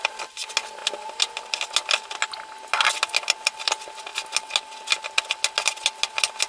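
Hands kneading sticky date paste in a ceramic bowl: a quiet, irregular run of small sharp clicks and smacks, several a second, as the moist paste is squeezed and pressed.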